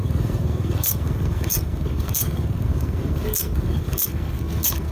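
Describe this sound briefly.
Fishing reel cranked in a stop-and-go retrieve of a soft lure.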